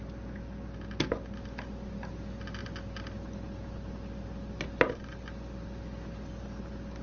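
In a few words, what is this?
tuning hammer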